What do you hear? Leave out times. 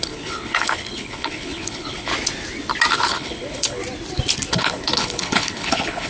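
Hands mixing chopped cucumber, fried sweets and chickpea curry in a metal bowl: scattered light clicks and taps of food and fingers against the metal.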